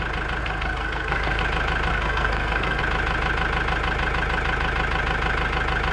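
Tractor engine running steadily, a little louder from about one and a half seconds in.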